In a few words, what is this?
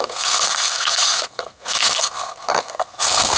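vegetation rustling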